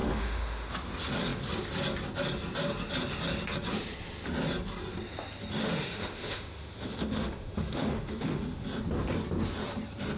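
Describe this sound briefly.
Hand tool sawing or rasping a cabreuva wood blank in rapid back-and-forth strokes. The strokes come in spells.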